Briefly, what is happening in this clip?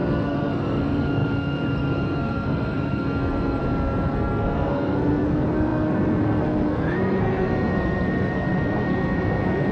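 E-flite UMX Beast ultra-micro electric RC biplane's motor and propeller whining in flight, with wind noise over the onboard camera's microphone.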